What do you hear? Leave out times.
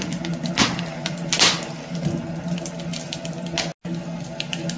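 Wood fire crackling in a stove.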